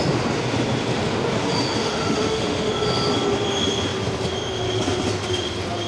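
JR East 251-series electric train moving slowly through a station, a steady rumble with thin, high squealing tones that come and go.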